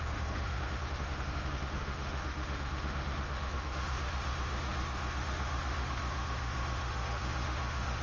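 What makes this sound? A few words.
snowmobile engine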